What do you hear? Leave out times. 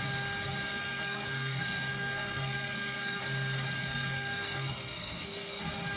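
CNC milling spindle running at high speed with a small cutter engraving a titanium plate: a steady whine of several fixed tones over a hiss.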